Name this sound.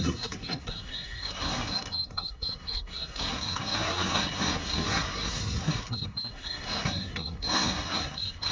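sheet winch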